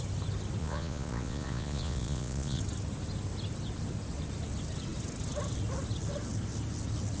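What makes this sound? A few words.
cricket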